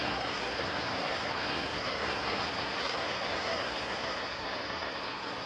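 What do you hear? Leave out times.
Small stream's water running over rocks in a steady rush.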